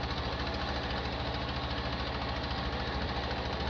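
Fishing boat's engine running steadily, with a fast, even pulsing beat.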